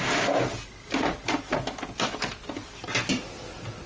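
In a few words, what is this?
fabric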